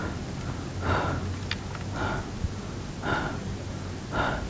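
A man breathing heavily in short, even breaths, about one a second, faint.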